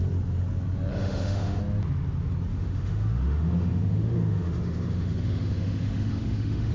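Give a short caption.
Several car engines running and revving as cars drive past, their pitches rising and falling.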